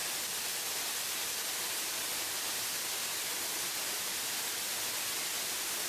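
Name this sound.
waterfall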